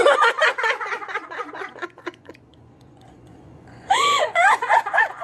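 A woman laughing and giggling in two bouts, a long one at the start and another about three and a half seconds in.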